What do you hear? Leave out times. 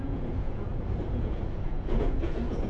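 JR Shikoku 5000 series electric train's Toshiba IGBT VVVF inverter and traction motors whining as the train slows, several tones falling steadily in pitch over rumbling wheel and rail noise, heard from inside the car.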